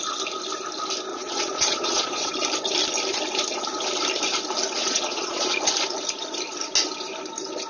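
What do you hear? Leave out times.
A few clicks of a knife slicing tomato against a steel bowl.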